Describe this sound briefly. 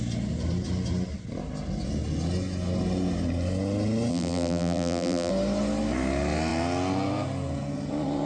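Toyota Carina sedan's engine revving hard as the car pulls away.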